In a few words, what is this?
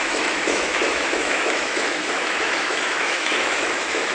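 applause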